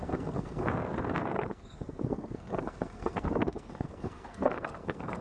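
Gehl 7810 skid steer's four-cylinder turbo diesel running as the machine drives and turns on steel tracks, with wind buffeting the microphone.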